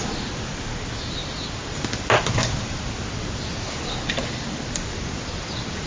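A few light clicks and taps of tweezers and small craft items handled on a tabletop, with one louder knock about two seconds in, over quiet room tone.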